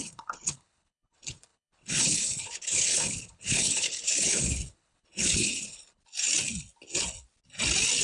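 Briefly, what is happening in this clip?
Packaging of a boxed RC toy car being handled during unboxing.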